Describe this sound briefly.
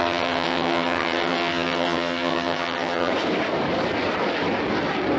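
Two Dassault Mirage 2000 jets flying past in close formation, their single SNECMA M53 turbofans giving a loud, steady roar.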